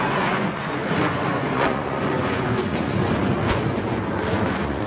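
Loud, steady jet engine noise from Blue Angels F/A-18 Hornets flying overhead, with scattered crackles.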